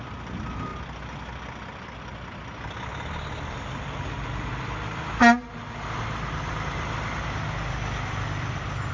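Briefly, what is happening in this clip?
Heavy trucks driving past, with a steady low diesel engine rumble and road noise.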